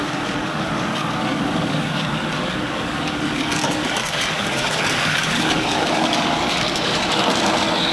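Model train running on the layout's track: a steady whir of the small electric locomotive and its wheels on the rails.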